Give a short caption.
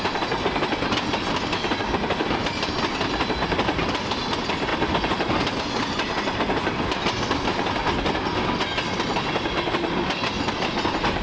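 Freight train of tank cars rolling past close by: a steady rolling noise of steel wheels on rail, with repeated clicks and clacks from the passing cars.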